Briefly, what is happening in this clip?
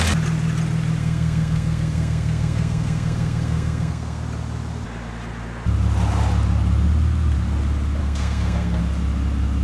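Keys and a door latch clicking and knocking.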